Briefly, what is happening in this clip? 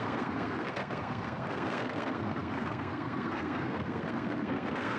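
Jet engines of a Boeing 737-800 (CFM56-7B turbofans) at take-off thrust during the take-off roll, a steady loud rush.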